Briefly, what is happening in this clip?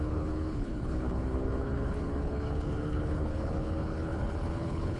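Motorcycle engine on the move, heard from the rider's seat.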